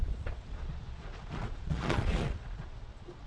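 Wind buffeting the microphone as a low rumble, with a louder gust of rushing noise that swells and fades about two seconds in.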